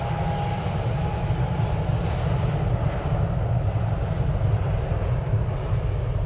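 Jet engines of a Boeing 777 rolling along the runway: a loud, steady jet noise with a deep low rumble.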